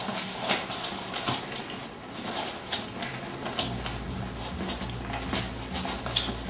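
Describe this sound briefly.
Three-week-old border collie puppies suckling and wriggling against their mother.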